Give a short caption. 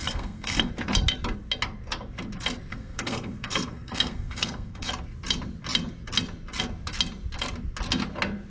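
A socket ratchet wrench clicking in quick runs of sharp clicks, with short pauses between strokes, as a 9/16 bolt is worked loose on an old tractor's rusty bracket.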